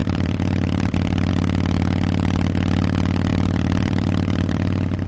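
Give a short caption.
Harley-Davidson Forty-Eight's air-cooled V-twin running through loud Vance & Hines aftermarket exhaust pipes, held at a steady, even engine speed.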